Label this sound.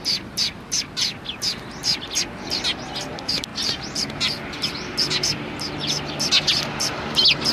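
sparrow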